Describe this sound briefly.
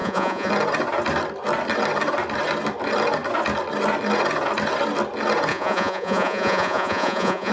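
Homopolar motor's brass axle with disc-magnet wheels running round two concentric metal rings, a continuous rattling scrape of metal on metal with many small clicks.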